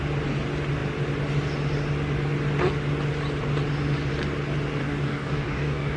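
A small electric motor running with a steady hum and hiss. A brief soft vocal sound comes about two and a half seconds in.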